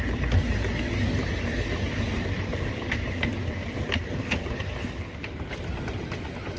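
Seven-and-a-quarter-inch gauge live-steam Avonside tank locomotive running along its track, heard from the footplate as a steady low rumble. A few sharp clicks come about halfway through.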